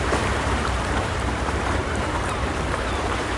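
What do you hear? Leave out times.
Water churning and rushing in a moving boat's wake, over a steady low engine rumble.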